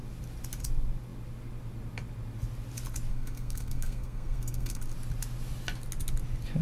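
Typing on a computer keyboard: short keystroke clicks in irregular small bursts, over a low steady hum.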